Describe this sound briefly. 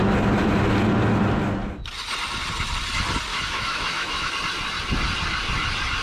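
A vehicle driving on a snowy road, its engine running steadily with a low hum.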